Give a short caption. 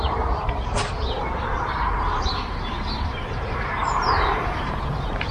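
Small birds chirping faintly and sporadically over a low steady outdoor rumble.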